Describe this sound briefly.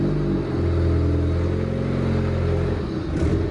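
Freshly rebuilt engine of a turbocharged Honda Civic wagon running on its first drive after the rebuild, with its engine speed rising and falling a few times as the car backs away.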